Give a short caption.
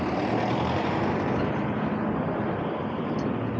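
Street traffic: a motor vehicle passes close by.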